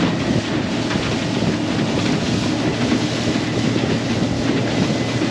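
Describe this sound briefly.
Yamaha 40 hp outboard motor driving a 14-foot Stabicraft aluminium boat underway.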